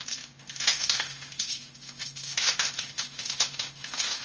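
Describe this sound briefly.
Foil wrapper of a Magic: The Gathering booster pack crinkling and crackling in the hands as it is worked open, in a dense run of irregular crackles.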